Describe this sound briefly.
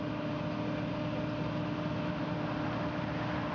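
John Deere combine harvester running steadily with a constant droning hum while its unloading auger pours wheat into a lorry.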